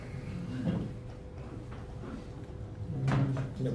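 Indistinct low voices with a sharp knock about three seconds in, over a faint steady hum.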